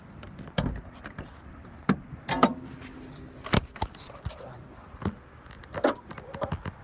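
Clicks, clunks and handling noises as the hood of a 1989 Oldsmobile Cutlass Ciera wagon is unlatched and lifted, with a brief squeak about two and a half seconds in.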